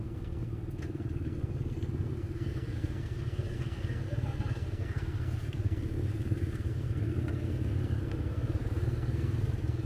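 Busy street-market ambience: people talking among the food stalls over a steady low rumble, with motor scooters riding slowly through the crowd.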